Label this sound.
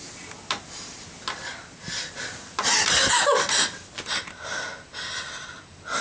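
breathing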